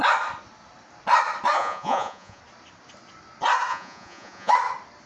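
A small dog barking: about six short, sharp barks in irregular groups, with pauses between them.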